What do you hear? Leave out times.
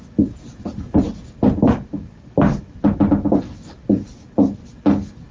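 Someone writing by hand.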